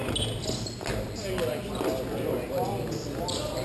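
Players' voices calling out across a large, echoing rink hall, with three sharp knocks of hockey sticks in the first two seconds.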